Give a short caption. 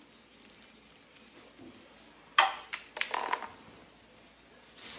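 Plastic packaging bags crinkling as they are handled and pulled off the unboxed parts.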